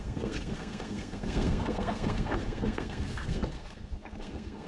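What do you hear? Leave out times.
Mountain bike riding down a dirt and rock trail: wind buffeting the action camera's microphone and the bike rattling and knocking over roots and rocks, with frequent sharp bumps.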